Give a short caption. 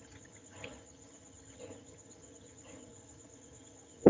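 Crickets trilling steadily, with faint clicks of hands handling food on a plate.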